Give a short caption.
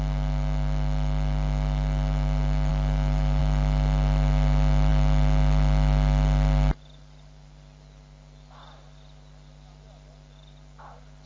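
Loud electrical mains hum with a buzzy edge, slowly growing louder.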